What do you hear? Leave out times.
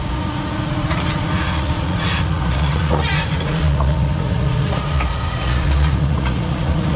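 Jeep Wrangler engine running at low revs while crawling off-road, its pitch shifting now and then, with scattered knocks and clicks.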